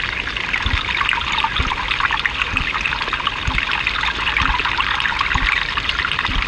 Soundscapes > Nature
020 BOTANICO FOUNTAIN HIDROPHONE 2 SMALL
fountain, water, hydrophone